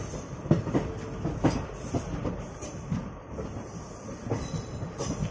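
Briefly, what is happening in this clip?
Intercity express passenger train running, heard from inside a coach.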